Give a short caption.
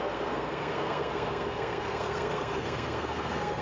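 Locomotive-hauled train passing through the station at speed, with rumbling wheel and rail noise.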